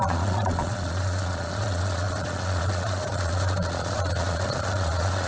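Tomato sauce bubbling at a boil in a frying pan on a gas hob, over a steady low hum.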